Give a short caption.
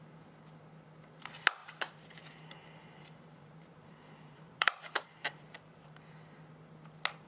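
Hole punch cutting semicircle holes in the fold of folded paper leaves.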